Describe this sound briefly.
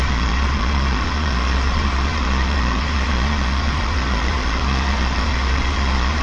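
Cessna 152's four-cylinder Lycoming O-235 engine and propeller droning steadily in cruise flight.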